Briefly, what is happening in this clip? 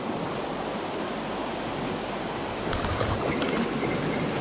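Mountain stream water running steadily over a stony bed, an even rushing noise.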